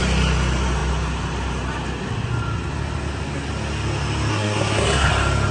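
Motorbikes passing along the street, their engines swelling and fading: one just at the start and another that grows louder and passes about four and a half seconds in, over steady street traffic.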